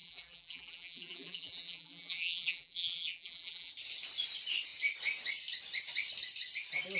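Edible-nest swiftlets twittering inside a swiftlet house: many high, rapid chirping calls overlapping into a continuous din.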